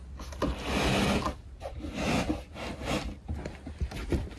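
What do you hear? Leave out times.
Handling noise from a subwoofer cabinet being gripped and tipped over: irregular rustling and scraping.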